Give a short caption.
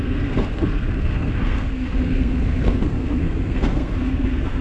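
Wind buffeting the microphone over the steady rumble of tyres rolling fast down a dirt road, with sharp clicks and knocks scattered through.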